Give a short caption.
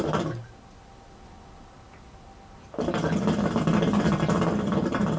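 Hookah water bubbling in the base during two draws through the hose.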